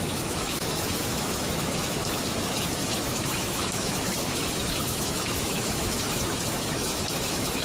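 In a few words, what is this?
birds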